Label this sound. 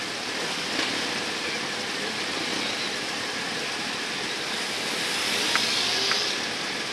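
motorcycle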